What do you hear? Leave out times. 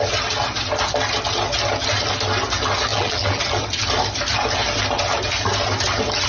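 Water running steadily from a faucet and splashing into a sink, with the stream breaking over a cat drinking from it.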